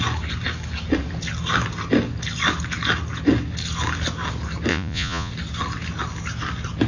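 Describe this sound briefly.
Close-miked chewing of hard ice cubes.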